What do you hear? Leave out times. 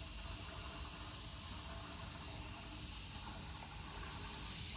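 Steady high-pitched drone of insects.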